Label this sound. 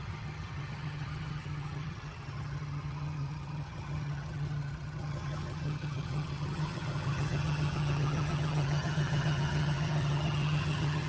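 diesel engine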